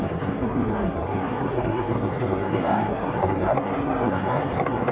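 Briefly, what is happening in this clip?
750 mm narrow-gauge passenger train climbing a grade, heard from an open carriage window: a steady rumble and clatter of the wheels on the track, with scattered sharp knocks over the rail joints.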